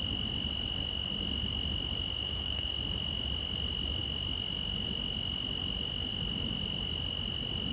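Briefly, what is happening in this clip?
Crickets and other field insects trilling in a steady chorus.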